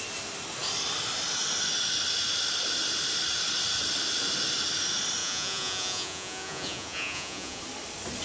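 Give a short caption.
CNC router with a disc-type automatic tool changer working through a tool change.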